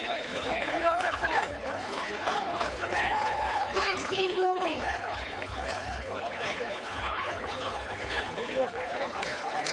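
Several people talking and calling over one another: the chatter of players and onlookers around a cricket pitch.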